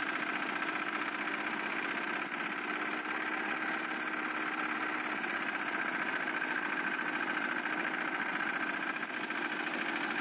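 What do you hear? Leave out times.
An engine running steadily at an even speed, with a constant hum and no change in pitch.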